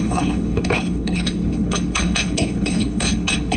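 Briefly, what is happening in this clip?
A fork scraping and tapping chopped boiled egg off a plate into a glass bowl.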